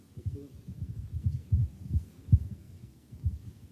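Handheld microphone being handled as it is passed from one person to another: a series of soft, irregular low thumps, the loudest about two and a half seconds in.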